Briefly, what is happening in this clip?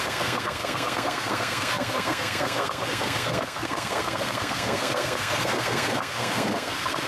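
Steady rushing noise of wind on the microphone and open water.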